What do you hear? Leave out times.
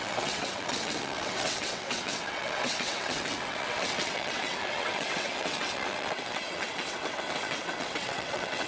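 Freight train of open-top gondola wagons rolling past close by: a steady rolling noise of steel wheels on rail, with frequent short clicks from the wheelsets.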